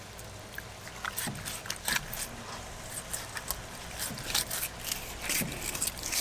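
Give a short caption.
A fillet knife scraping and clicking as it cuts along the backbone of a black belly rosefish, catching on the fish's big dorsal spines, in many short scrapes over a steady low hum.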